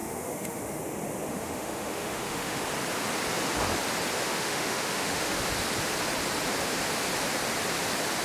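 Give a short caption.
Steady rush of water pouring over an old mill dam spillway.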